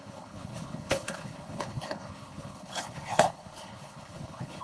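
Scattered light clicks and knocks from a stand fan's plastic and metal parts as it is handled and set down in place. The loudest knock comes about three and a half seconds in.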